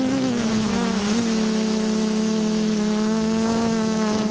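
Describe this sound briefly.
DJI Flame Wheel F330 quadcopter in flight: its four electric motors and propellers make a steady buzzing hum.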